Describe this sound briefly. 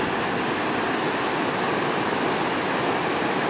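Ocean surf breaking and rushing steadily, with wind on the microphone.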